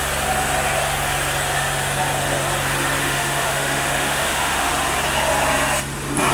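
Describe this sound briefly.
Carpet extraction wand drawn across the carpet, its suction a steady hiss of air over the extraction machine's even motor hum.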